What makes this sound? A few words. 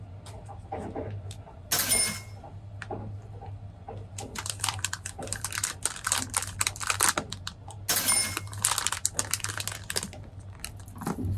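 plastic packaging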